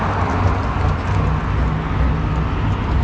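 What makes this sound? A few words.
motor vehicle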